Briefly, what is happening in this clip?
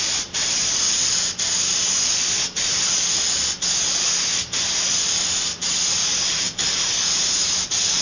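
Aerosol can of fast-drying gray primer spraying in a steady hiss.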